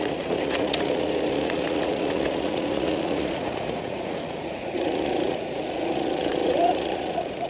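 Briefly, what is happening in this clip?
Go-kart engine running at speed, heard from onboard the kart.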